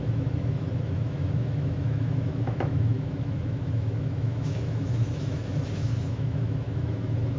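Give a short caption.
A steady mechanical hum made of several even low tones, with a few light clicks and a brief hiss.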